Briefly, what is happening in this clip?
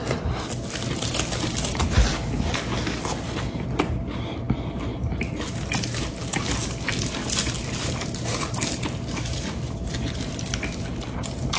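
Aluminium foil wrapped around a baguette sandwich crinkling in the hands as it is held and bitten, with chewing. Irregular short crackles come throughout.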